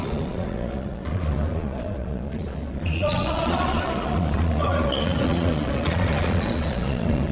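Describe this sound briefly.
A basketball bouncing on a wooden gym floor during play, echoing in a large hall, with indistinct calls from players.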